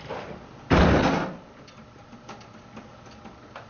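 A door slams shut about a second in: one loud hit that dies away within half a second, followed by a few faint ticks.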